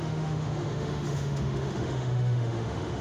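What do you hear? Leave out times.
Interior ride noise of a 2020 Gillig BRT hybrid-electric transit bus under way: steady road and drivetrain noise through the cabin.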